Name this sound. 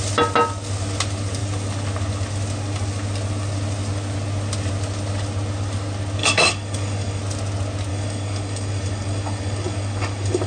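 frying onions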